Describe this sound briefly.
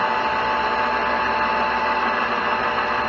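Metal lathe running steadily while a 15/64-inch twist drill bores a through hole in 360 brass round stock: an even machine whir with several fixed tones held in it.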